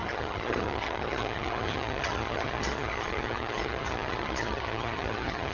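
Eating sounds: irregular small clicks and ticks, a few a second, over a steady background hiss.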